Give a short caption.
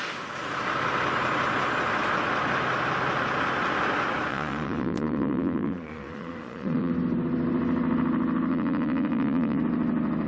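Diesel semi-truck engines running as the trucks move off, heard across several separate clips.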